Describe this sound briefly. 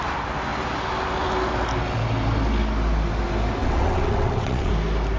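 Steady outdoor road-traffic rumble.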